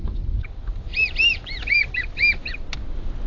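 Wigeon whistles: a quick run of about seven clear, high whistled notes, each rising then falling, lasting a second and a half, followed by a faint click.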